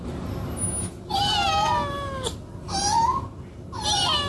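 A cat meowing three times: a long meow falling in pitch, a short one, then another falling meow. Just before the first meow, a short, very high-pitched chirp is the loudest sound.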